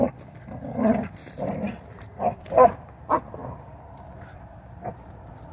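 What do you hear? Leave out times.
Rottweiler puppy playing with a long stick: a string of short, separate sounds, brief growls mixed with the stick knocking and scraping on the grass and gravel.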